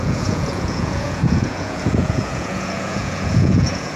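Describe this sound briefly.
Heavy quarry machinery working at a distance.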